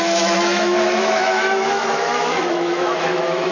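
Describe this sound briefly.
Nissan DeltaWing race car's 1.6-litre turbocharged four-cylinder engine running hard as the car passes at speed, a steady high engine note that rises a little in pitch now and then.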